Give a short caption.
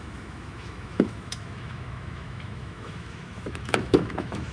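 Steady low outdoor rumble, broken by a few sharp clicks and knocks.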